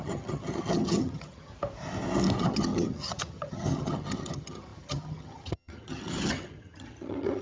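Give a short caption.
A string of short handwork sounds: first sharp, quick crackling clicks of a craft knife cutting into a foil container lid.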